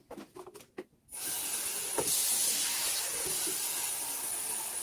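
Tap water running into a stainless-steel electric kettle, a steady rushing hiss that starts about a second in, after a few light clicks of the kettle being handled. One short knock a little later.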